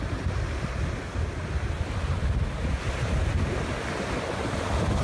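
Ocean surf breaking and washing up a pebbly sand beach, a steady rushing wash, with wind buffeting the microphone.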